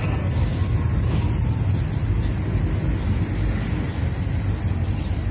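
Steady high-pitched trill of crickets over a low rumble, with a short burst of rustling noise near the end.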